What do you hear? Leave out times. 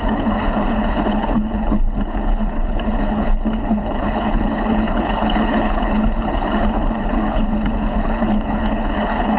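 50cc four-stroke motorized bicycle engine running steadily under way across rough grass, with a few brief knocks from bumps.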